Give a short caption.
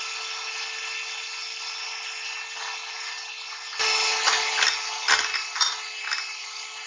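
Black & Decker electric hand mixer whipping instant coffee, sugar and hot water into dalgona foam in a glass bowl.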